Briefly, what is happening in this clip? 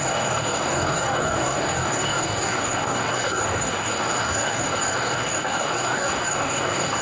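Steady chorus of insects trilling.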